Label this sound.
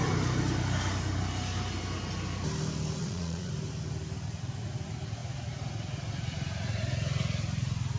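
vehicle engine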